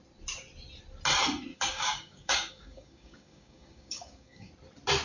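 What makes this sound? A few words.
cutlery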